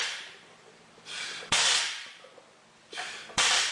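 A lifter's hard, forceful breathing while set over an axle bar before the pull. He takes three rounds of breaths about two seconds apart, each a softer breath followed by a sudden sharp blast that trails off.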